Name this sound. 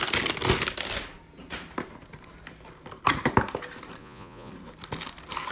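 plastic wrapper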